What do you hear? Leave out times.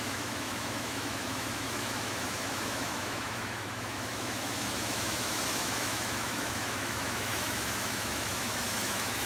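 Automatic rollover car wash running: a steady rush of water spray and the rotating brushes working over the car, over a steady low hum from the gantry's motors.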